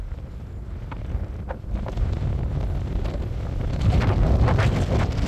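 Strong gusty wind buffeting the microphone: a rough rumble that builds and is loudest about four and a half seconds in.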